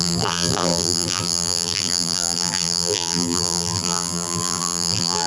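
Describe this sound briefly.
Night chorus of crickets, a steady high-pitched chirring, with scattered sharp clicks and knocks.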